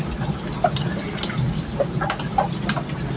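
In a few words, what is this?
paintbrush rinsing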